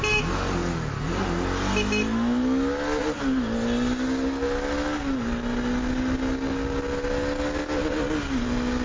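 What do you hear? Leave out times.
Single-cylinder Bajaj Dominar motorcycle engine accelerating hard through the gears.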